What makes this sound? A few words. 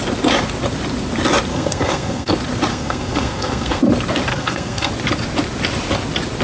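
chewing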